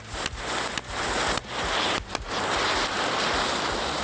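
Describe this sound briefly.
Cone fountain fireworks hissing steadily as they spray sparks.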